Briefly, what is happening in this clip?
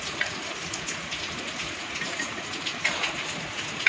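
Steady rain falling, with many small sharp drop ticks over an even hiss.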